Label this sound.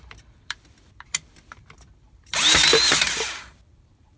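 brad nailer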